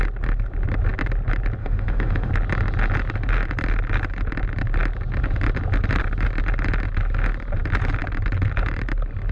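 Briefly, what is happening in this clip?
Mountain bike ride heard from a camera mounted on the rider: wind buffeting the microphone over a constant low rumble of tyres on a snowy track, with many sharp knocks and rattles from the bike over bumps.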